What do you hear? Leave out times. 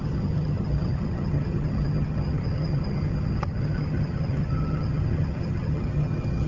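Inside a LiAZ 5292.22 city bus on the move: a steady low rumble of its diesel engine and road noise.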